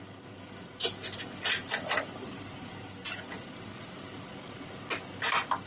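Small metal parts clinking and tapping as a motorcycle's rear brake master cylinder and its fittings are worked up through the frame by hand. There are scattered sharp clicks, with clusters about a second in and around two seconds, and the loudest clink near the end.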